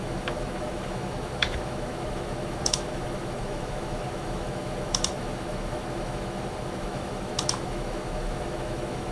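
Computer mouse and keyboard clicks: a few short, sharp clicks a second or two apart, several in quick pairs, over a steady low background hum.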